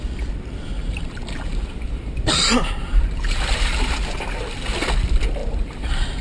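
Shallow creek water splashing as a person climbs barefoot over wet granite boulders, with one louder splash about two and a half seconds in followed by a softer wash of moving water.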